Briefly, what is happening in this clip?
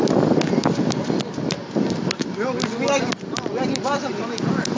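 Indistinct voices talking over the counter, mixed with many sharp clicks and knocks of handling noise on the microphone.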